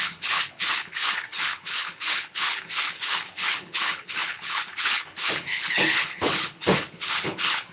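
Wet rice and yellow split lentils rubbed and swirled by hand in a plastic bowl while being washed, a rhythmic gritty scrubbing of about four strokes a second that stops near the end.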